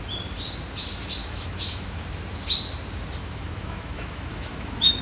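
Small bird chirping: a quick run of short, high chirps in the first few seconds, then a single chirp near the end, over a steady low rumble.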